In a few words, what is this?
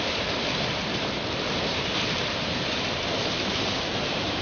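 floodwater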